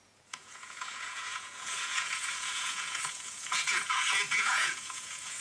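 Stylus set down on a small record with a sharp click about half a second in, then crackling surface noise from the spinning disc, growing louder and thin, with little bass.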